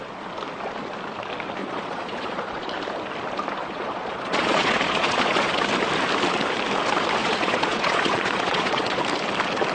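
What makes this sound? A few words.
fish splashing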